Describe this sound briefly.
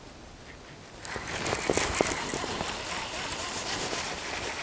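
Fishing reel: a run of scattered ticks.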